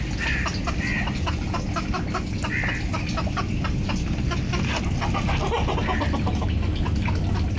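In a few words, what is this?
chicken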